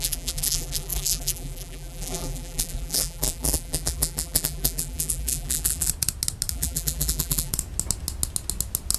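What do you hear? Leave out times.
Close-miked handling of a stainless-steel dive watch.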